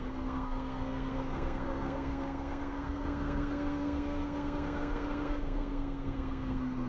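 Yamaha MT-15's 155 cc single-cylinder engine running at a steady pace on the move, a steady drone holding one pitch over wind and road rumble. The pitch eases slightly near the end.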